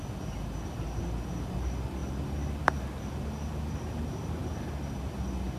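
A putter striking a golf ball once, a single sharp click about two and a half seconds in. Under it a steady low outdoor rumble and a thin, pulsing high insect trill.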